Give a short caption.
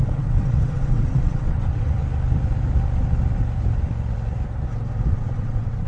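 Triumph Bonneville T120's parallel-twin engine running under way on the road, with little wind noise.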